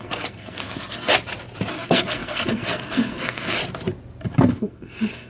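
A ceramic mug being worked out of a fitted styrofoam insert in a cardboard box: irregular scrapes, rustles and light clicks of foam and cardboard, with one louder knock about four and a half seconds in as the mug comes free.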